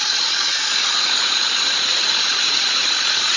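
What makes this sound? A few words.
angle grinder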